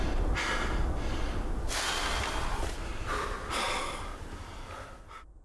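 Heavy breathing of men out of breath: a few loud breaths about a second and a half apart, fading away and cutting off shortly before the end.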